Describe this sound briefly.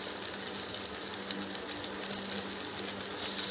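Boiled eggs in onion-tomato masala sizzling in mustard oil in a frying pan, with light scraping clicks of a spatula turning them.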